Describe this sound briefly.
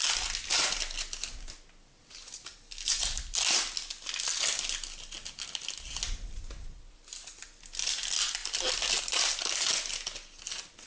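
Foil trading-card packs being torn open and crinkled by hand: a string of sharp crinkling and tearing noises that come and go in clusters.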